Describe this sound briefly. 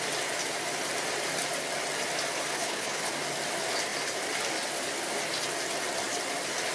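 Steady heavy rainfall: a dense, even hiss of falling rain that holds at one level.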